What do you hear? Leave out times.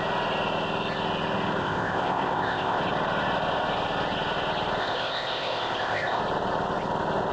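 Portable dimension sawmill's engine running steadily as its circular blade saws through a log.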